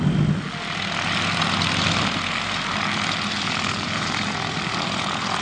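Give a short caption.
Light-aircraft piston engines and propellers running throughout.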